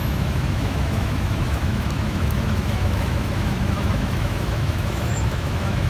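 Steady rain falling on wet ground and leaves, an even hiss with a few faint drop ticks.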